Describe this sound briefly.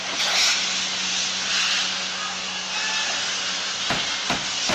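Pneumatic fastener guns shooting into OSB roof decking.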